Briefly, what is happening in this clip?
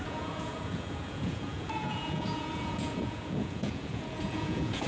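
Garib Rath Express coaches rolling slowly out of a station, heard from beside the open coach door: a steady running rumble with a few sharp clicks as the wheels cross rail joints.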